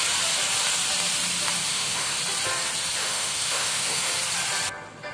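Marinated beef cubes sizzling in hot oil in a wok while being stirred with a spatula. The sizzle cuts off suddenly near the end.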